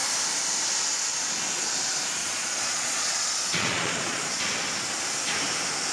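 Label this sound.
cutting torch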